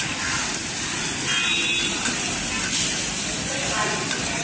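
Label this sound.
sizzling meat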